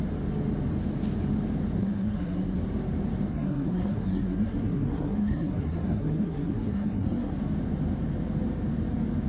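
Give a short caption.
ABB UBp electric train running on the rails: a steady rumble with a thyristor-controlled traction motor whine that slowly falls in pitch.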